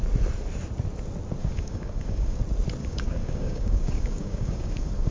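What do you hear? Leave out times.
Wind buffeting the microphone in a low rumble while someone walks on snowshoes through fresh snow.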